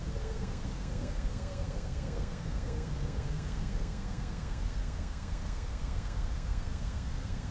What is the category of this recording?
Soundscapes > Nature